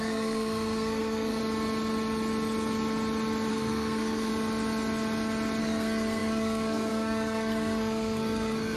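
Hydraulic power unit of a scrap metal baler running with a steady, pitched hum, starting up about half a second in while the baler's hydraulic lid folds shut.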